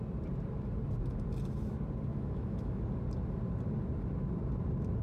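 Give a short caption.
Car cabin noise while driving: a steady low rumble of engine and tyres.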